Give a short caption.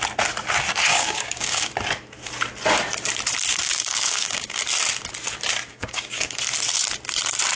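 Foil wrappers of 2020 Bowman baseball card packs crinkling and tearing as the packs are opened by hand, a nearly continuous crackle with a few brief pauses.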